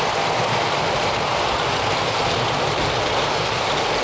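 Model trains, an HST 125 and a Western Pullman set, running around a model railway layout: a steady, even noise of wheels and motors on the track.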